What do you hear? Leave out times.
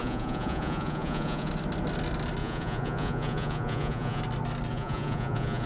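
Inside a converted school bus on the road: the old bus's engine and road noise make a steady, loud drone, with scattered light clicks and rattles.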